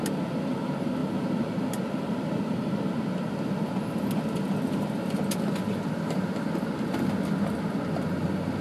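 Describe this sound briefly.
Steady engine and tyre rumble of a car driving at low speed, heard from inside the cabin, with a few faint clicks.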